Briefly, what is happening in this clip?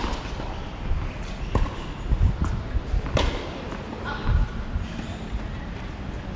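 Tennis balls struck by rackets and bouncing on a hard court during a rally, as many sharp pops at uneven intervals.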